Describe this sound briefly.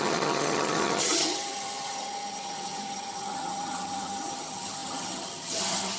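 CNC router spindle running with a steady high whine while its bit cuts a foam block.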